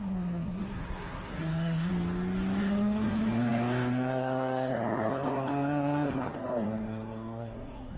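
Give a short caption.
BMW 130i rally car's 3.0-litre straight-six under hard throttle. The engine note repeatedly climbs through the revs and drops sharply at gear changes and lifts, with quick up-and-down dips as it slows and picks up again.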